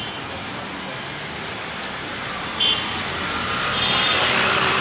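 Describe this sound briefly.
City road traffic.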